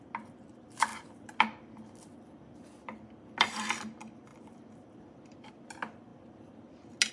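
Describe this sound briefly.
Chef's knife knocking on a wooden cutting board in scattered, irregular strokes as green onions are cut, mixed with light clinks of vegetables being set on a ceramic platter.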